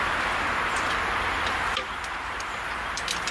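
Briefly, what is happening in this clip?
Mechanical cable-pull drive of a level-crossing barrier working as the barriers are lowered.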